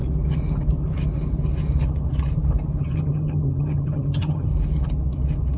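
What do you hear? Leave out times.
Steady low hum inside a parked car's cabin.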